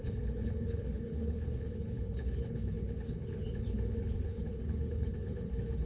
Stazione Topolo 1999, high tension cable, Italy
Grimacco UD, Italy